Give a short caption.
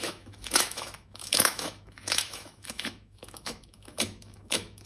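Slime being squeezed and pressed by hand, crackling and popping.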